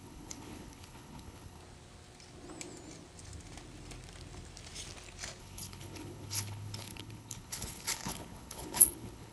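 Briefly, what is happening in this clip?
Light clicks and scrapes of small ceramic insulator pieces being slid onto thermocouple wire legs and handled on a workbench, with soft rustling in between.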